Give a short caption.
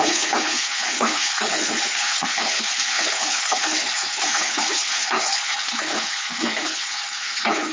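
Green chillies, garlic and sesame seeds sizzling in hot oil in a non-stick kadhai.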